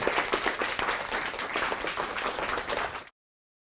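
Audience applauding, a dense patter of many hands clapping that cuts off abruptly a little over three seconds in.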